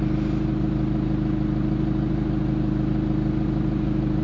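Steady hum of a BMW 3 Series diesel engine idling, heard from inside the cabin.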